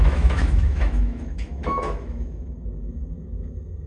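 KONE MonoSpace DX lift car running down and slowing to a stop, a low steady hum that fades, with a few short clicks and a brief tone about two seconds in.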